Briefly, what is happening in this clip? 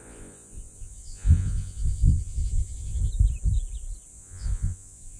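Outdoor pond-side ambience: a steady high hiss with a few faint bird chirps.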